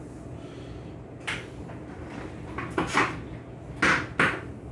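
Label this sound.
pantry shelf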